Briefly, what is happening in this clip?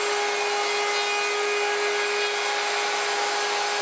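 A table-mounted router and a dust extractor running. The extractor's rushing noise starts suddenly.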